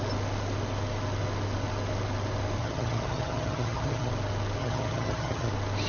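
A steady low hum with an even hiss over it, unchanging throughout.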